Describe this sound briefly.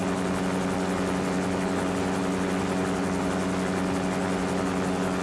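Gyrocopter engine and propeller running steadily in flight, heard from a camera on the landing-gear leg.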